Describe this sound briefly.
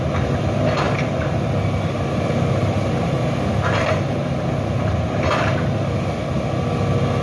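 Hitachi EX200 hydraulic excavator's diesel engine running steadily under working load, with a steady whine over the low rumble. About ten sharp knocks come at irregular intervals as the bucket works through brush and stumps.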